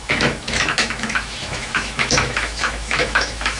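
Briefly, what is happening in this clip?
Plastic hand-pump garden pressure sprayer being pumped up to pressure.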